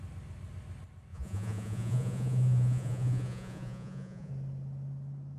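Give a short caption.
Car engine rumbling.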